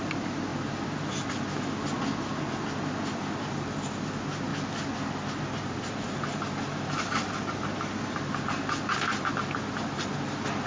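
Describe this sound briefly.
Flat watercolour brush scraping and dabbing on textured watercolour paper.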